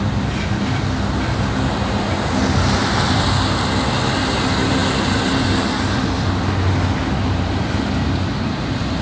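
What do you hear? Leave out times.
Steady low rumble and drone of a diesel-hauled freight train moving past, with road traffic swelling past a couple of times over it.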